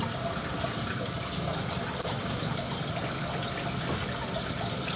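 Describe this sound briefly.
Water trickling and splashing steadily into a plastic fish tank from an inflow pipe.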